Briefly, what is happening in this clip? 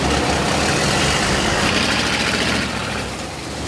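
Several school bus engines revving and running hard as the buses push and ram each other, the engine pitch rising and falling again and again. Sharp bangs of metal impacts come now and then.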